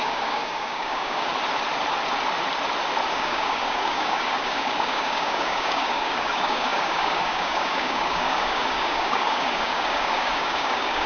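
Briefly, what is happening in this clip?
Small freestone mountain stream running over rocks: a steady rush of flowing water.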